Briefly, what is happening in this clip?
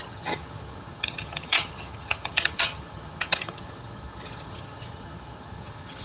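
Small sharp clicks and ticks of tiny mounting screws and nuts being fitted by hand through an Arduino Uno circuit board and a thin wooden base plate.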